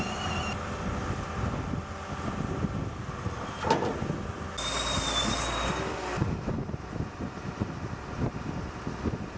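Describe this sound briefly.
Pile-driving rig running with a steady engine hum.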